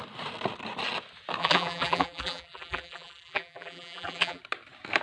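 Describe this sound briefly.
Clear plastic blister packaging and a cardboard box being handled and pulled apart to unpack a toy remote-control car, crinkling and crackling with many sharp clicks.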